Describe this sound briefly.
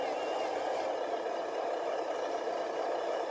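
Simulated truck engine sound from a radio-controlled dump truck, running steadily at an even level, thin in the bass as from a small speaker.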